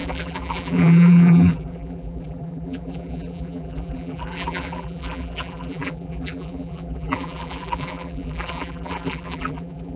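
A man chewing a mouthful of fried chicken finger, with faint wet mouth noises and small clicks. About a second in comes one short loud vocal sound, its pitch rising and then falling.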